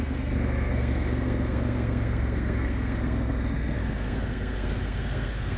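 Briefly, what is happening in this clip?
Honda Africa Twin Adventure Sports' parallel-twin engine running under way on a gravel track.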